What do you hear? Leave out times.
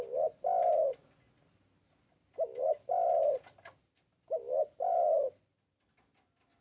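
Spotted dove (tekukur) cooing in full breeding voice.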